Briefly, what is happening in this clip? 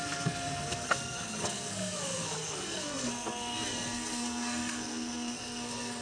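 AVE high-speed train's electric traction drive heard from inside the carriage as the train slows into the station.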